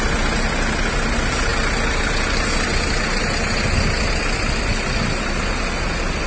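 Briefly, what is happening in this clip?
Steady city road traffic.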